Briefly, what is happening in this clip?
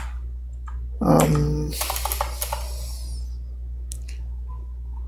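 Computer keyboard typing: a few scattered, faint key clicks as a terminal command is typed and corrected.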